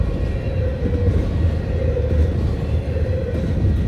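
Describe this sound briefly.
Double-stack intermodal container train's well cars rolling past: a loud, steady noise of steel wheels running on the rails, with a deep low rumble underneath and a faint thin high tone held throughout.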